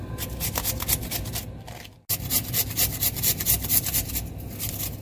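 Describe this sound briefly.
Garlic cloves rubbed on a small stainless-steel hand grater.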